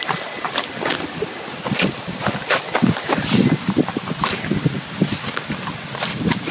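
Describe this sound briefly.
Dachshund digging in dry dirt with its snout in the hole: a run of short scratching, scraping and crunching sounds of soil and paws.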